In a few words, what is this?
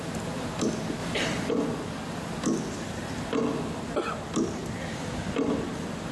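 knocks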